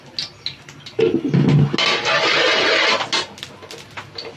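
A metal ladle clanks against a steel wok about a second in, then scrapes around the pan through the hot oil for about a second and a half.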